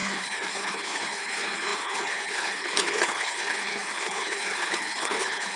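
Immersion (stick) blender running steadily in thick, chunky peach and orange jam, a constant motor whir with a low hum. There are two short clicks, about two and a half seconds in and near the end.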